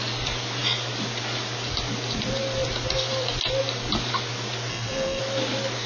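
Light, irregular clicks of rubber bands being stretched and snapped onto the plastic pegs of a Rainbow Loom, one sharper click about three and a half seconds in, over a steady low hum.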